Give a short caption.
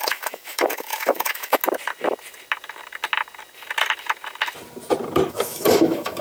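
Several short bursts of rapid mechanical clicking from a small tool or mechanism.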